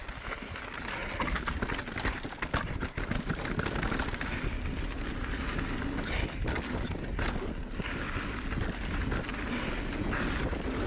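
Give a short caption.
Mountain bike being ridden over a rough dirt and rock trail: tyres rumbling and crunching on the ground, with frequent rattles and knocks from the bike over bumps.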